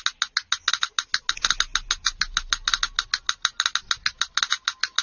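Rapid, even percussive clicks, about eight a second, with no other instruments or voice.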